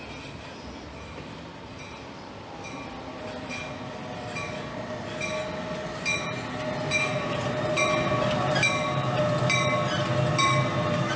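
NJ Transit electric commuter train approaching and passing along the Northeast Corridor tracks, getting steadily louder. It makes a rumble with a steady whine, and regular clicks about once a second as the wheels cross the rail joints.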